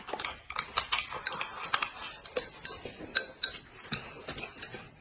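Chopsticks clicking and scraping against a plate and bowls as food is scooped up, in quick irregular clicks.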